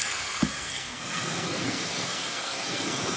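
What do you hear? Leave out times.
Cordless stick vacuum cleaner running steadily.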